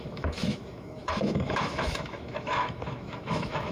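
Several irregular light clicks and knocks of hard plastic model-kit parts being handled and fitted together on a tabletop.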